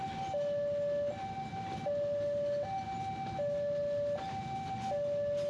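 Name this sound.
level crossing alarm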